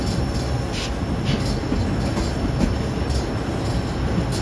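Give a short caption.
Narrow-gauge train cars rolling along the track: a steady rumble of wheels on rail.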